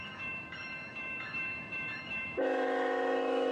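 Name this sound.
train horn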